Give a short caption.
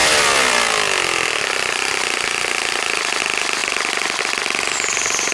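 A freshly rebuilt Saito FA-65 four-stroke glow engine turning a 12x6 propeller on its first test run.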